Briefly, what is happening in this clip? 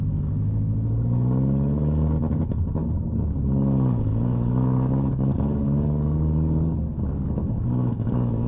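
Vehicle engine running and revving as it pulls away.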